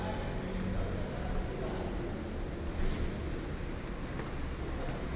From the station platform, Through the hall, Go to the square outside the station